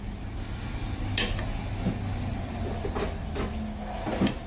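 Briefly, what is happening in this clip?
Ceramic-fibre insulation being pulled and pried out of a mini melting furnace's metal housing: soft rustles and scattered light clicks.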